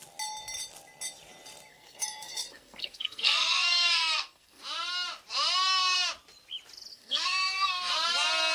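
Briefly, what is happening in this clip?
Livestock bleating.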